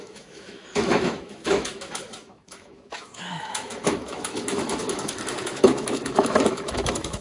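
Craftsman gas push mower being rolled out with its engine off, its wheels and deck rattling and clattering over the ground. There are a couple of knocks about a second in, then a brief lull before steady rattling.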